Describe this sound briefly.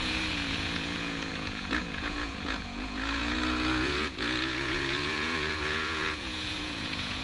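Sport quad's (ATV's) single engine on a dirt track, its pitch repeatedly climbing under throttle and falling off between gear changes.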